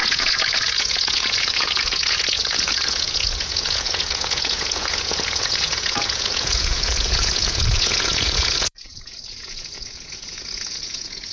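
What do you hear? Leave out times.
Food sizzling and crackling in hot oil in a pan.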